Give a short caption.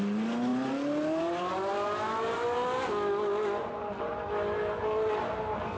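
Ferrari 458's V8 accelerating hard.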